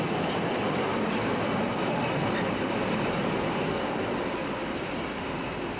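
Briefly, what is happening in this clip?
Container flat wagons of a freight train rolling past on the track, wheels clicking over the rail joints.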